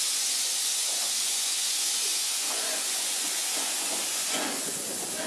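Steam locomotive hissing steam loudly and steadily as the train moves off slowly, with two louder puffs near the end.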